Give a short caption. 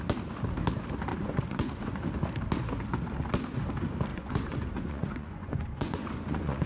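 Fireworks display.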